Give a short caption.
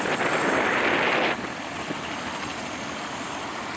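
Cessna 152's four-cylinder Lycoming engine and propeller at climb power, a steady drone fading as the aircraft climbs away.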